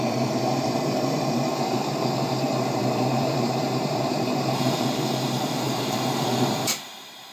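Petromax Rapid pressure lantern's preheating burner burning with a loud, steady rush. About six and a half seconds in it is shut off with a click, leaving the softer hiss of the lit lantern.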